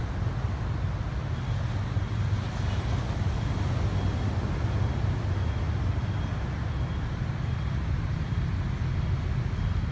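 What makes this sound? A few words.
ambient noise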